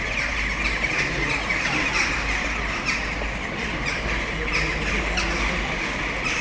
Place de l'Hôtel de ville, Aix-en-Provence - evening ambience, jackdaws
buzz and hum of people sitting outside bars at Place de l'Hôtel de ville, Aix-en-Provence. a big bunch of excited jackdaws in the trees.
(PCM D50, EM172)